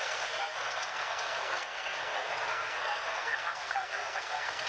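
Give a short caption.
SkyTrak telehandler's diesel engine running close by, a steady noise throughout, with indistinct voices under it.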